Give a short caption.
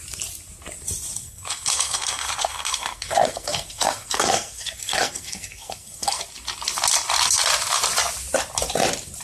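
Old English sheepdog eating dry kibble from a stainless steel bowl: irregular crunching and clicking bites, with short pauses between mouthfuls.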